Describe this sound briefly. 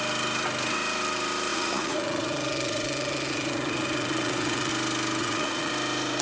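Gas log splitter's small Briggs & Stratton engine running steadily, its note shifting a few times as the hydraulic ram works, with occasional sharp cracks of wood splitting.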